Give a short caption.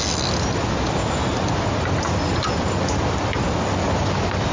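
Fishing rod and reel being handled.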